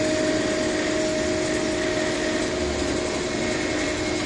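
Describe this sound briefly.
Silver Bullet inverted roller coaster's train running along the steel track overhead.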